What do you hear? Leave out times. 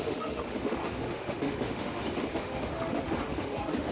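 Narrow-gauge train of the Kangra Valley Railway heard from on board, running along the track: a steady rumble of wheels on rails with a scatter of small clicks and rattles.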